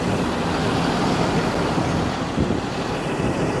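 A motorhome's engine running steadily at idle: a constant low rumble.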